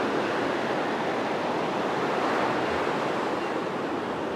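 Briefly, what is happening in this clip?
Small waves breaking and washing up a sandy beach, a steady surf wash that swells and eases.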